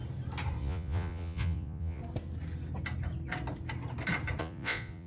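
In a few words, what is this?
ratchet wrench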